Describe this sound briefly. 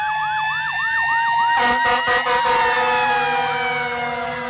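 Several fire engine and ambulance sirens sounding together, their wails and yelps rising and falling over one another as the convoy moves slowly along the street.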